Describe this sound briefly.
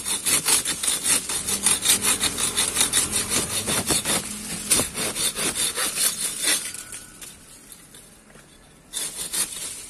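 Folding pruning hand saw (DLEWREOX 180 mm) cutting through a branch with quick back-and-forth strokes.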